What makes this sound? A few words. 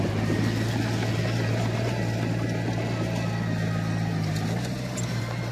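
bulldozer engine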